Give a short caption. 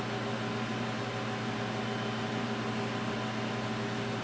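A room heater running: a steady, unchanging hum over an even hiss.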